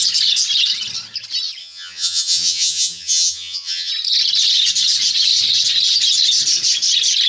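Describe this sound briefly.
A flock of budgerigars chirping and chattering in a dense, continuous stream of high-pitched calls.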